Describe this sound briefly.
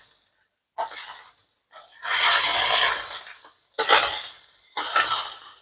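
Salmon fillets sizzling in hot oil in a frying pan as they are turned with metal tongs. The sizzling comes in short bursts.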